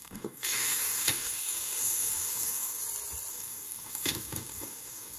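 Chicken piece starting to sizzle as it is laid into the hot, oiled inner pot of a Crock-Pot Express pressure cooker on its sauté setting, browning the meat. The sizzle starts about half a second in and eases a little; there are a few light knocks against the pot.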